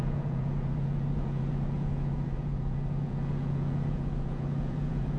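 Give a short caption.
Scania G500 truck's 13-litre straight-six engine holding a steady, even drone while engine-braking down a steep grade in a fixed gear, holding a 56-tonne load back without the foot brakes.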